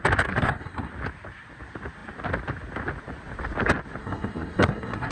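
Hurricane-force wind gusting with heavy rain, swelling and easing in loudness, with several sharp gusts buffeting the microphone.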